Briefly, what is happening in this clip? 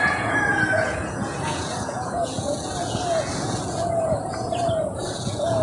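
A rooster crowing faintly.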